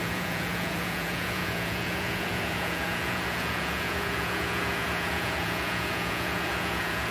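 Steady machinery hum: a constant low drone under even noise, with a higher steady tone joining about three and a half seconds in.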